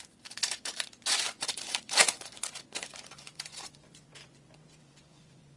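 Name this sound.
card pack wrapper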